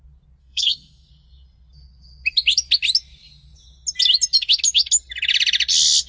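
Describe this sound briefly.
European goldfinch singing.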